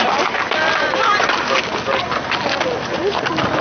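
Background chatter of overlapping voices, not loud, with scattered short clicks and knocks, more of them in the first two seconds.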